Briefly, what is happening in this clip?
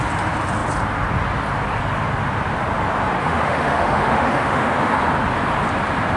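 Steady outdoor background noise, a low rumble and hiss.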